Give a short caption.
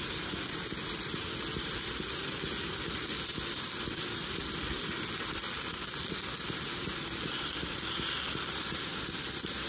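Beef steaks sizzling steadily in a cast-iron skillet, with a few light clicks.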